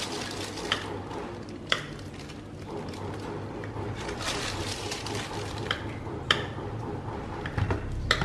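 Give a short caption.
Kitchen knife cutting a pan-fried sticky rice cake (bánh tét) on a glass plate: scattered clicks and taps of the blade against the glass, over a low steady hum.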